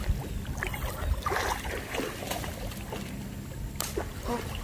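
Water lightly sloshing and trickling, with one sharp knock about four seconds in.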